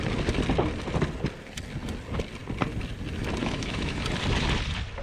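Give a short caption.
29er mountain bike ridden fast down a dirt singletrack: tyres rolling over the dirt, with a low rumble and many short rattling knocks from the bike.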